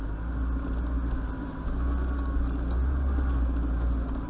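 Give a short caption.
Four-wheel drive's engine and tyres rumbling steadily, heard from inside the cab while driving slowly cross-country over sand and scrub.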